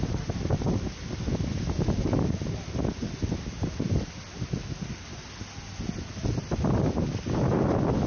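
Wind buffeting the microphone in uneven gusts, strongest near the end, with the splash and lap of pool water from a child swimming close by.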